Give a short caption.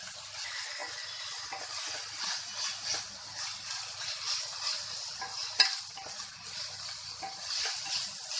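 Sweet corn and finely chopped vegetables sizzling in oil in a kadai while a wooden spatula stirs and scrapes them across the pan.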